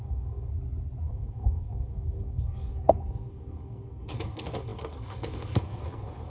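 A rat squeaks once, sharply, about three seconds in while it is held in a boa constrictor's coils. A patch of crackling and rustling in wood-chip bedding follows as the snake shifts around it, over a low steady hum.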